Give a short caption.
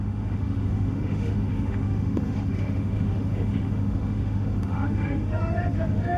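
A steady low machine-like hum runs throughout, with players' voices calling out now and then on the field.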